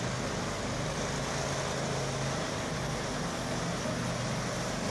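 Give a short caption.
Small engine of a motorized pit kart running steadily as the kart drives along, growing slowly louder as it comes closer.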